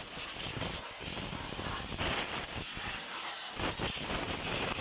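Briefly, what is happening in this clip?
Compressed-air blow gun hissing loudly as it blows water off a freshly washed engine bay.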